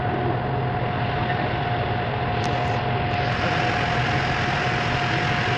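Ferry's engine running steadily, a low hum with a constant higher tone above it, under a rush of wind and water.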